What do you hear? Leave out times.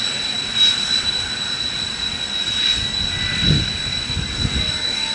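Kawasaki T-4 jet's Ishikawajima-Harima F3 turbofans starting: a turbine whine rising slowly in pitch.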